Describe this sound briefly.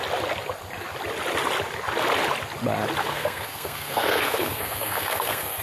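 Floodwater sloshing and splashing in irregular surges, with wind buffeting the microphone.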